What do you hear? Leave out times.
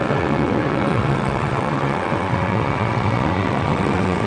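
Steady shopping-mall background noise echoing in a large atrium: a constant rumble with a murmur of distant voices.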